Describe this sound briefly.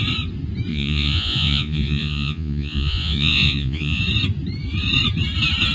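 Peregrine falcon fledglings making food-begging calls while an adult feeds them.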